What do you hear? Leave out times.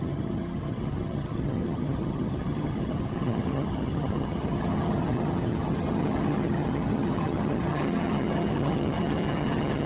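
New York City subway train moving through an underground station.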